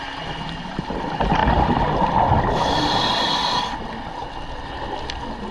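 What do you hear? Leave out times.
Scuba diver breathing through a regulator underwater.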